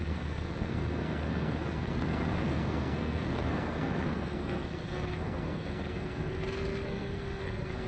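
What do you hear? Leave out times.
DJI Phantom quadcopter's motors and propellers whining steadily, heard from the camera mounted on the drone.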